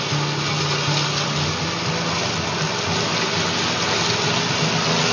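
Toro ZS4200T zero-turn riding mower's engine running at a steady pitch under load as its blades cut through waist-high meadow grass.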